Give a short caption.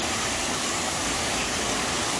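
FlowRider sheet-wave machine running: pumped water rushing steadily up over the ride surface.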